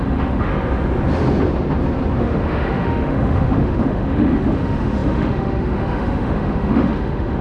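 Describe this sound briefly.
Overhead bridge crane hoisting and travelling along its rails: electric motors whining over steady machine noise, with scattered clanks and knocks.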